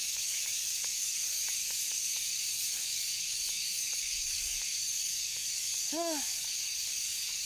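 Steady, high-pitched insect chorus, typical of cicadas in tropical forest. About six seconds in, a man makes one short voiced sound.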